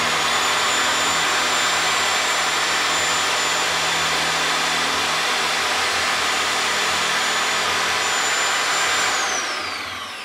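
Bosch GSB 550 corded drill running at full speed with a steady high whine while drilling into an old wooden log. About nine and a half seconds in, the trigger is released and the motor winds down, its pitch falling.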